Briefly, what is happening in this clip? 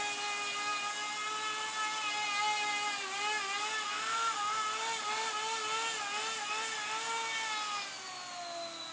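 Grinder spinning a 4-inch Super Burr carving bit as it shapes wood. The motor's whine wavers and sags in pitch as the burr bites under load.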